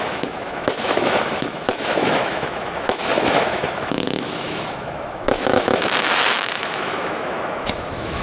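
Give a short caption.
A 200-shot, 20 mm consumer fireworks battery (cake) firing.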